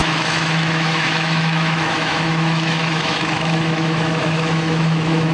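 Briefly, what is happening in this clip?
Eurocopter X3 hybrid helicopter's twin turboshaft engines, main rotor and side-mounted propellers running, heard across several edited shots with steady tones and a rushing noise.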